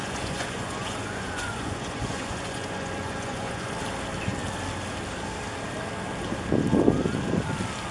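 Wind buffeting the microphone over a steady low rumble, with a stronger gust about seven seconds in.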